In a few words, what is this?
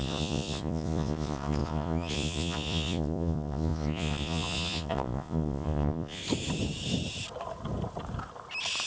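eaglet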